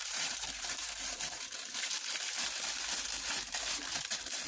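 Thin clear plastic packaging bag crinkling and rustling continuously as it is handled and a silicone resin mould is pulled out of it.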